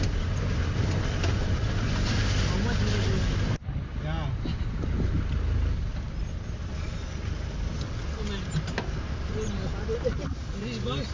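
Steady low rumble of a Tata Sumo's engine and its tyres on a rough gravel mountain track, heard from inside the cabin. The sound breaks off abruptly about three and a half seconds in, then the rumble resumes a little quieter.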